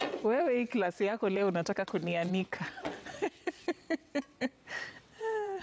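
Food frying in a pan with a faint sizzle, and a cooking utensil clicking and scraping against the pan about halfway through, under people talking and laughing.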